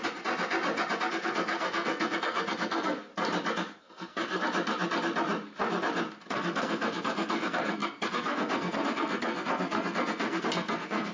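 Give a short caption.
Victorinox pocket knife's small saw blade cutting across a pine board: a fast back-and-forth rasping of short strokes.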